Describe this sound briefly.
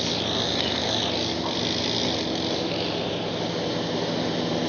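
Quadcopter on 8-inch propellers and a 4S battery, its motors and props making a steady multi-tone hum.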